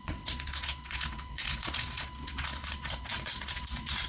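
Foil trading-card booster pack crinkling as it is handled in the hands, a quick run of sharp crackles that is loudest about one and a half seconds in.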